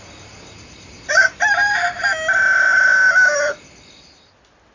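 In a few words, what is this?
rooster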